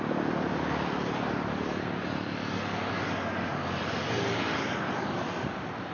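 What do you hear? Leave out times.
Boeing 737-700's twin CFM56-7B turbofan engines at takeoff thrust: a loud, steady jet roar as the airliner rolls down the runway and climbs away.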